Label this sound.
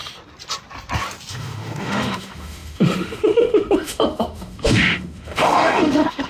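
dog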